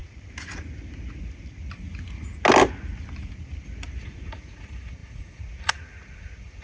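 Metallic clicks and clacks from the action of a Winchester Model 77 .22 LR semi-automatic rifle as it is worked by hand. There is one loud clack about two and a half seconds in and a few lighter clicks near the end.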